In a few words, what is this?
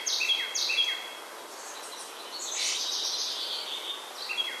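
songbird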